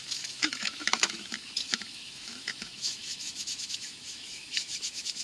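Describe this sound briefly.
Hands being rinsed with water poured from a bottle.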